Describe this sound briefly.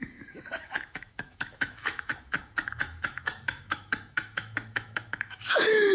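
After a moment of silence, stifled giggling sets in.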